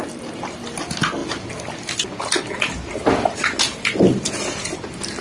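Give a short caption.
Close-miked eating sounds: wet chewing and lip smacks with irregular sharp clicks, as roast chicken is torn and rice eaten by hand.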